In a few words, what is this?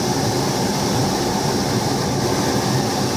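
balloon burner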